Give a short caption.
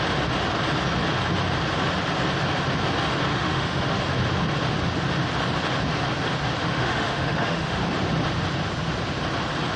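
Passenger train running at speed, heard from inside the carriage.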